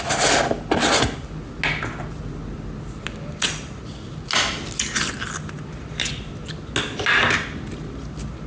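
Plastic tub of gold metallic putty slime being twisted open, with two scraping rasps from the lid. Then come sharp plastic clicks and a further rasp as the putty is pulled out of the tub and handled.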